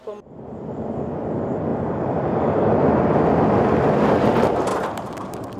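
A vehicle passing on a gravel road: tyre and road noise builds to a peak in the middle and then fades, with scattered clicks near the end.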